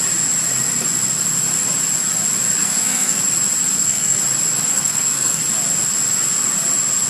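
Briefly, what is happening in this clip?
Insects droning at one steady high pitch over a faint outdoor hiss.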